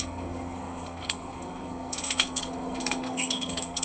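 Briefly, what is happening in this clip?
Small metallic clicks and clinks from a hand tube bender and a brake line being worked as the line is bent to 90 degrees.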